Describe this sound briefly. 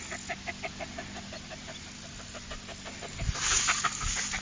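Dog digging a hole in grassy soil with its front paws.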